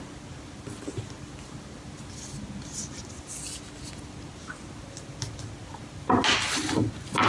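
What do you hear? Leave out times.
Plastic cling wrap rustling and crinkling in short bursts while it is handled.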